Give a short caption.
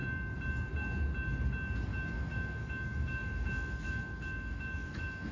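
Double-stack intermodal well cars rolling past: a steady rumble of steel wheels on rail, with a thin steady high whine over it.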